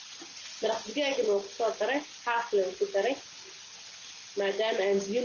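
Onions and sliced meat sizzling in a frying pan while being stirred with a spatula. A woman's voice talks over it in two stretches, from about half a second in and again near the end.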